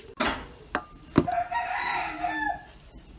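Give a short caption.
Spoon and ladle scraping through cooked rice in a metal pot, with a few sharp knocks against the pot.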